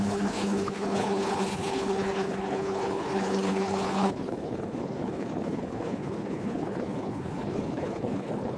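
Jet ski engine running at speed with a steady drone. About halfway through it cuts off abruptly, giving way to wind buffeting the microphone.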